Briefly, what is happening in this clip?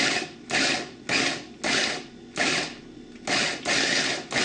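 Small electric food processor pulsing, its blade chopping raw cauliflower florets into rice-sized pieces.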